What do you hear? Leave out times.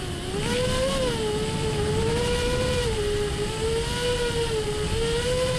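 FPV drone's electric motors and propellers whining in flight, the pitch rising and falling with the throttle and dipping sharply a few times, over a low rumble of wind noise.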